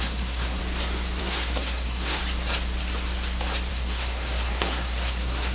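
Silvertip badger shaving brush with a 20 mm knot working soap lather on the face: soft, irregular swishing brush strokes. A steady low hum runs underneath.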